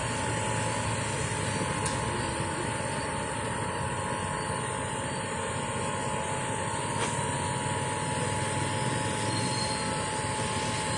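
Steady outdoor background noise: an even low rumble with a faint steady high hum over it, unchanging throughout.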